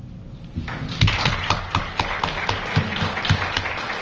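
Audience applauding, starting about a second in after a short pause, with separate claps standing out.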